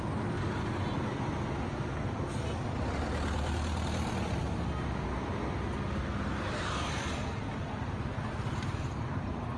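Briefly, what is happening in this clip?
Road traffic running steadily.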